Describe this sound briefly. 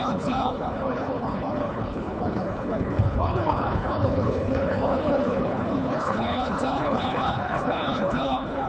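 Several people talking and calling out in a large, echoing sports hall, with scattered sharp thuds.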